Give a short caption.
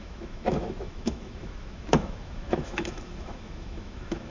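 Scattered small clicks and taps of plastic and metal parts on an FMS Toyota Land Cruiser FJ40 RC crawler's chassis, handled by hand as a drive shaft is fitted into the transfer case. There are about ten separate light knocks at irregular spacing.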